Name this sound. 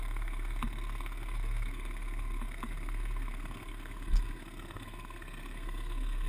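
motorcycle engine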